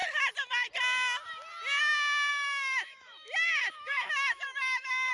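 A spectator's high-pitched, wordless shouting and cheering in a quick run of excited cries, with one long held cry about two seconds in, dying away near the end.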